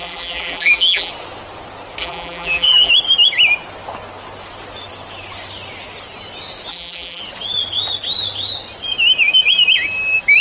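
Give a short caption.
Male grey-chinned minivet giving bursts of high, quick twittering chirps.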